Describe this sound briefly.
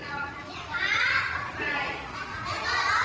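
A roomful of young children chattering.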